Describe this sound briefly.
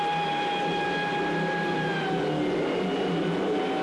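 Film soundtrack of a night-time ring-road traffic jam.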